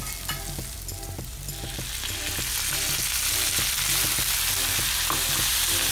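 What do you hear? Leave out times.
Cabbage, pork and yakisoba noodles sizzling on a hot teppan griddle while two metal spatulas scrape and toss them, with a few sharp clinks of the spatulas on the steel.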